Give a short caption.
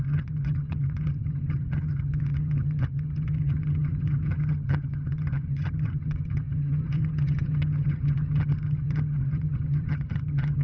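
Wind rushing over the microphone of a camera mounted on a moving road bike, with road and tyre noise.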